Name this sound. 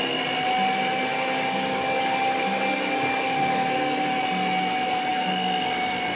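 stand mixer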